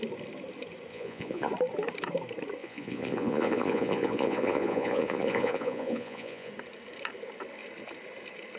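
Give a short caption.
Underwater scuba regulator exhaust.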